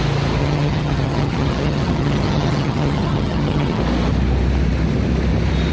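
Floodwater rushing and churning, a loud steady noise, with wind buffeting the microphone.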